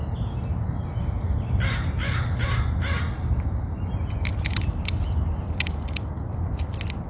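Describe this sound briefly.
Crow cawing in four separate bursts of several quick calls each, over a steady low rumble.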